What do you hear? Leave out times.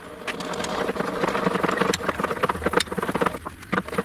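Chuck key turning in a large 315 mm three-jaw lathe chuck to move its jaws.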